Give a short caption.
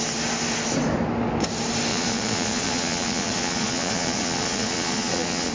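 A 1000 W laser die cutting machine running while it cuts a plywood die board: a steady machine hum with a constant hiss.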